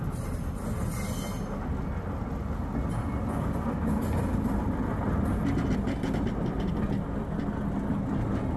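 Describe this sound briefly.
Ruston 48 diesel shunting locomotive with a brake van passing by: the engine runs steadily and the wheels click over the rail joints.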